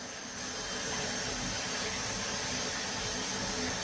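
Water running steadily from a bathroom basin tap, an even hiss.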